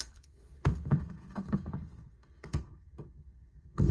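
Irregular clicks and clatter of a hand tool working a carburettor mounting bolt on an old Honda generator engine, with a heavier thunk near the end.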